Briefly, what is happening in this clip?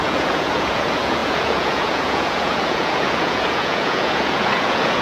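Brown floodwater of an overflowing stream rushing under and over a small bridge and across the road: a steady, full rushing of fast, turbulent water.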